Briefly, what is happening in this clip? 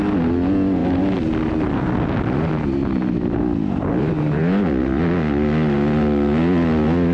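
2019 Yamaha 250F's four-stroke single-cylinder engine, its pitch climbing and dropping over and over as the throttle is opened and shut through the lap.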